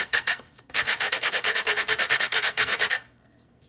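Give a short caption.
A dried wooden stick being rubbed quickly up and down a stainless-steel box grater, grating it into powder.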